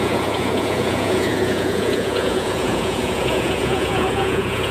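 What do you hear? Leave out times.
A tractor-powered threshing machine running steadily at full work, threshing pigeon pea: a loud, continuous churning of the spinning drum, belts and sieves, with the Eicher 548 tractor's diesel engine droning underneath as it drives the thresher.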